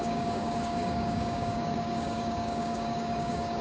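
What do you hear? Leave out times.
CNC lathe running, spindle turning the workpiece in the chuck while coolant sprays onto it: a steady machine hum with a higher whine over the hiss of the coolant.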